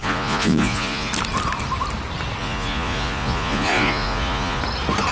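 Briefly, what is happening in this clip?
A large wok of stew simmering, with a handful of sharp clicks and pops scattered over a faint steady background.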